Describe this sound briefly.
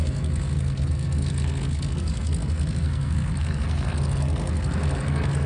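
Aerobatic biplane's piston engine and propeller running in flight overhead.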